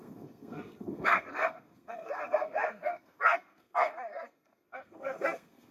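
Pointer dogs barking in play while they wrestle, in a string of short bursts.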